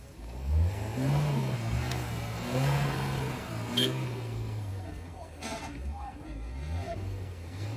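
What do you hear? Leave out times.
Suzuki Jimny's engine revving in repeated surges, rising and falling as it is driven through deep mud.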